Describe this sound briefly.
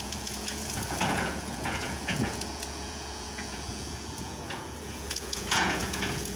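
Excavator working in thick brush: its diesel engine runs steadily underneath while the bucket tears and crushes vegetation, giving repeated crackling and snapping of branches and stems.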